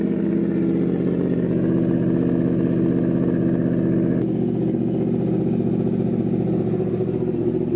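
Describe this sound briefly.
Yamaha R1's 998 cc crossplane inline-four idling steadily through an aftermarket titanium exhaust with an SC Project silencer, loud.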